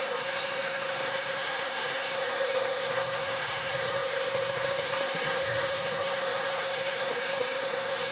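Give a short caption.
Boxford Duet CNC lathe running as it turns a workpiece: the spindle and drive give a steady machine whine with a strong single pitch over a hiss of noise, while the tool cuts. A lower hum swells and fades a few times.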